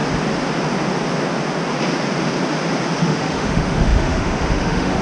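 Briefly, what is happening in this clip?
Ocean surf breaking and washing over a sandy, rocky beach in a steady hiss, with wind buffeting the microphone.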